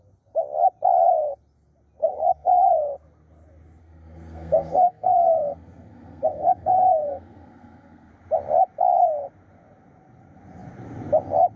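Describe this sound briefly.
Spotted doves cooing: phrase after phrase of low, slightly falling coos, two or three notes at a time, with short pauses between phrases.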